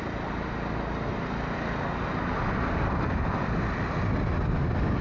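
Wind buffeting the built-in microphone of an AKASO EK7000 action camera over a steady outdoor background noise. The low rumble swells about three seconds in and again near the end.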